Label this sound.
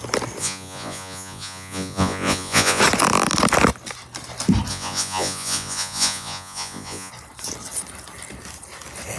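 dog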